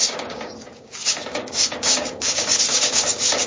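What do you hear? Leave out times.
Sandpaper rubbed by hand over a rusty metal signboard, stripping rust and old paint before priming.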